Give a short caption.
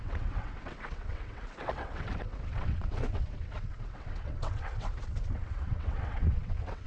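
Mountain bike riding over a rocky dirt singletrack: a run of irregular clicks, knocks and rattles as the tyres hit loose stones and the bike shakes. Under it, a steady low rumble of wind on the microphone.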